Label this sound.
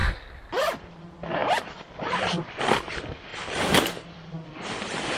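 zipper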